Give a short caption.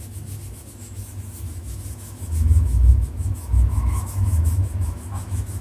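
Cloth rubbing back and forth on a painted wall, scrubbing off crayon marks with alcohol.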